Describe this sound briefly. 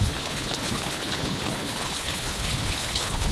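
Hailstorm: hail and rain pelting down in a steady dense hiss.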